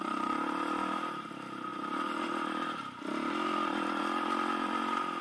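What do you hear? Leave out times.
KTM enduro motorcycle's single-cylinder engine running on a gravel track, revving up and easing off as the throttle opens and closes.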